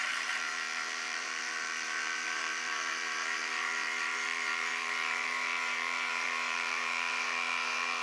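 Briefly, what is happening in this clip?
FLEX 24V brushless impact driver hammering a long lag screw into a wooden log through a socket adapter.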